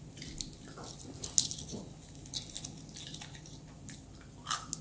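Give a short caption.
Walnut shell crackling and snapping as cracked walnuts are picked apart by hand, in irregular sharp clicks, mixed with close-up chewing of walnut meat.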